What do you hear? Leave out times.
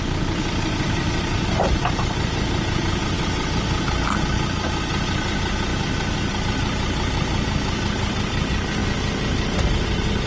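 Ford Ranger Wildtrak pickup's diesel engine running steadily at crawling speed as the truck climbs slowly over rock.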